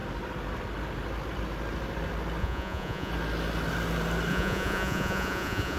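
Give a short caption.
Motor vehicle engines.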